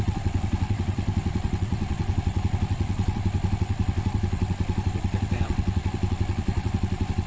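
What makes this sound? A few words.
motorcycle engine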